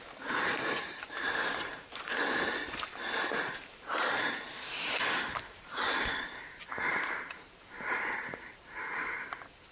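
A person breathing heavily close to the microphone, a steady run of breaths in and out about once a second, with a couple of faint clicks.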